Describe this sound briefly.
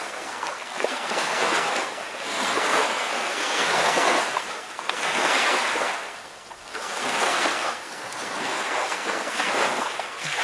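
Waves washing in and out.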